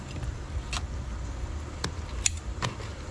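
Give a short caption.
Metal tongs clinking and tapping against a stainless steel cooking pot as fish is lowered into boiling water: a string of sharp, irregular clicks over a steady low rumble.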